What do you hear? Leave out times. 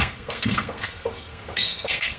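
Clatter of a set-top box being taken apart by hand: scattered clicks and knocks of sheet-metal chassis parts, circuit boards and hand tools.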